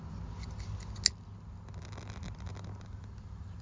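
A pocket lighter struck once with a single sharp click about a second in, lighting it to shrink heat-shrink tubing over spliced car wiring, against a steady low background rumble.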